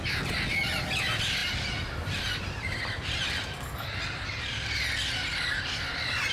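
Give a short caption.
A flock of parrots squawking and screeching, many harsh calls overlapping.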